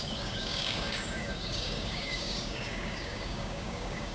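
Small songbirds chirping and twittering in the background, mostly in the first half, over a steady low rumble.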